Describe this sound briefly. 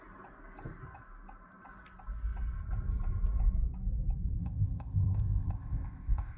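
Car turn-signal indicator ticking at an even tick-tock while waiting to turn right.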